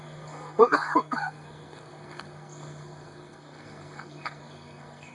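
A brief burst of a man's voice about a second in, followed by a steady low hum and faint outdoor background with a few faint clicks.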